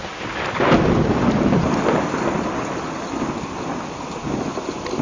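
Thunder over heavy rain: a loud peal swells about half a second in and rumbles on for several seconds, with a smaller rumble near the end.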